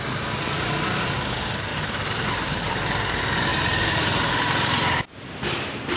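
Steady hum of road traffic that grows louder, then cuts off abruptly about five seconds in, leaving a quieter outdoor background with a couple of faint knocks.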